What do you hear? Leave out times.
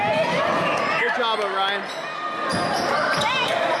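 A basketball bouncing on a hardwood gym floor, with many short knocks, among the steady talk and calls of players and spectators, echoing in the hall.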